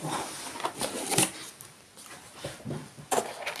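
Handling noise from a cardboard organiser box of embroidery floss being picked up and moved: rustling with a few sharp taps, the loudest about one and a half seconds in.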